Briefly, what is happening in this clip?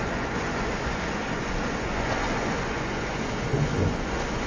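Road and wind noise of a car at highway speed, heard from inside the cabin.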